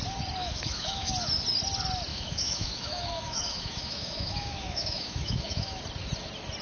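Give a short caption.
Natural field ambience: a steady high insect drone.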